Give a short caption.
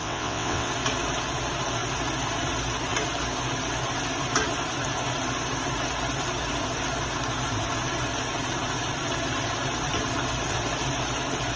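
Sliced ripe plantains frying in oil in a skillet, a steady sizzle, with a few sharp clicks of a metal fork against the pan.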